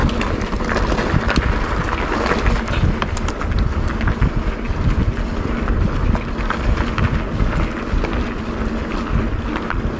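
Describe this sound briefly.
Mountain bike riding downhill: wind buffets the camera microphone over the rumble and rattle of knobby tyres and the bike on a dirt trail.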